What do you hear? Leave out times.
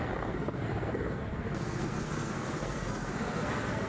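Ka-52 attack helicopter running steadily, a dense rotor and engine noise.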